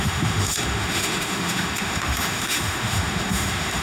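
A page of a hardback picture book being turned and handled: a few short paper clicks and rustles, the sharpest just under a second in and another at about two seconds, over a faint steady background.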